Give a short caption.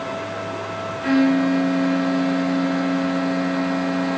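Mikini 1610L CNC milling machine facing aluminum with flood coolant, its spindle running at full speed (5,400 RPM) on a new AC inverter-duty motor driven by a Hitachi VFD, with a steady whine.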